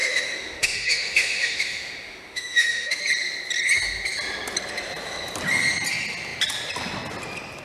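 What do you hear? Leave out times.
Badminton hall sounds: court shoes squeaking on the sports floor and shuttlecocks being struck, a run of short squeaks and sharp clicks.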